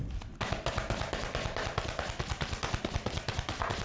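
A deck of tarot cards being shuffled by hand: a quick, even run of card snaps, about nine or ten a second, starting about half a second in.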